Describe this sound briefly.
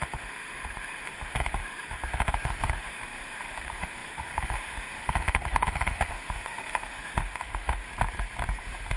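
Go-kart engine running hard on track, its pitch rising and falling as it revs out of and lifts into corners, under heavy wind buffeting and rumble on the onboard camera's microphone.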